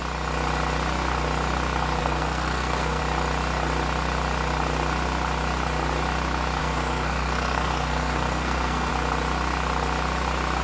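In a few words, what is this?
generator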